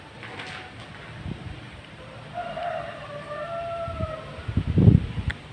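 Footfalls and handheld-camera bumps as someone walks through a derelict room, loudest in a cluster of heavy low thumps about five seconds in, with a sharp click just after. A faint high, pitched call or tone is heard for about a second and a half in the middle, over a low background rumble.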